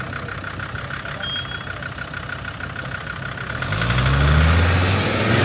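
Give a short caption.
Land Rover Discovery engine idling.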